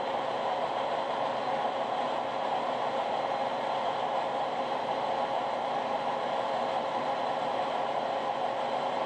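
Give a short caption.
Metal lathe running at a steady speed, spinning a bushing held between centers and driven by friction through folded emery cloth rather than a lathe dog. A steady, even machine hum with a few held tones that does not change.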